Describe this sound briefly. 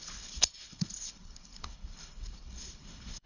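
Dry twigs and sticks being handled and laid into a hole dug in the earth, rustling and crackling in the hands and against the soil, with three sharp clicks or snaps standing out.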